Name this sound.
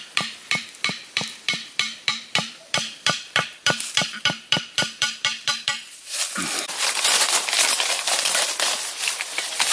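machete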